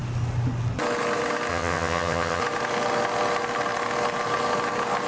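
A low engine drone for about the first second, then a steady mechanical whine with several held tones from the deck line hauler as it pulls up a black cod trap line.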